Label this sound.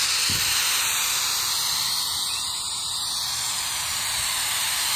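spray can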